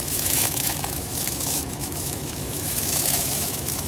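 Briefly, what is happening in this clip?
Close, continuous crackling and crunching rustle with many small sharp crackles, over a steady low rumble.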